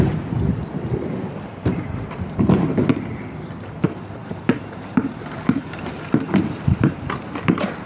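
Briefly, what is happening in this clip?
Basketball being dribbled on an asphalt court.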